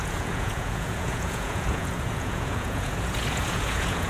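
Wind buffeting the microphone over the steady wash of sea water against a harbour pier, with a brighter hiss coming in about three seconds in.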